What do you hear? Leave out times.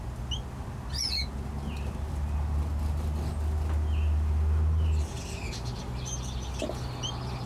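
Small aviary finches and parrots giving short, high chirps and calls scattered throughout, with a few brief wing flutters.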